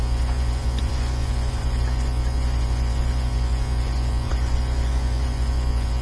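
Steady electrical mains hum with a few faint ticks.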